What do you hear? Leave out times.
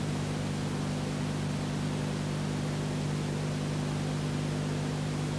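Steady hiss with a low electrical hum underneath, unchanging throughout and with no other sound: the noise floor of an old silent film's transfer to video.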